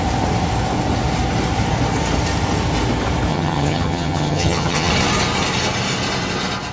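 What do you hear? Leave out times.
Concrete batching plant machinery running: the steady rumble and rattle of the aggregate conveyor belt and the 0.5 m³ pan mixer, with steady whines and scattered knocks.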